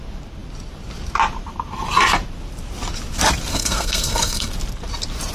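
A machete digging into leaf-littered soil: one sharp knock a little under one and a half seconds in, then scraping and rustling of dry leaves and earth being cleared by hand, in short bursts.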